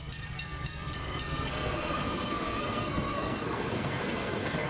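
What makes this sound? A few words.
train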